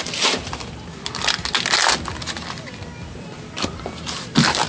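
Foil trading-card booster pack wrappers crinkling as the packs and cards are handled. The sound comes in several short bursts, the loudest about two seconds in and two more near the end.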